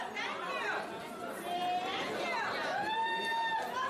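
A man speaking into a microphone with chatter around him, holding one long drawn-out syllable near the end.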